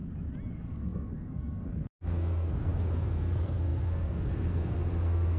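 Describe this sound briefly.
Wind buffeting the microphone over sea water sounds.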